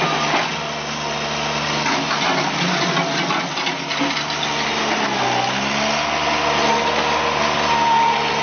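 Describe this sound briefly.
Bobcat S70 skid-steer loader's diesel engine running steadily.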